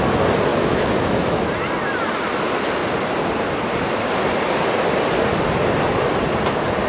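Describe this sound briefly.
Surf washing over the shallows, a steady rush of noise.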